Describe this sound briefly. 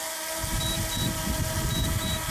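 DJI Mini 2 quadcopter hovering close by, its propellers giving a steady, many-toned whine.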